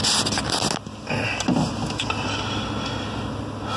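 Phone being handled and repositioned inside a truck cab: rustling and knocking for about a second, then two sharp clicks, over the cab's low steady hum.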